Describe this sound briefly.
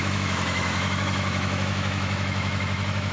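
Honda CB1100EX air-cooled inline-four idling steadily through its exhaust.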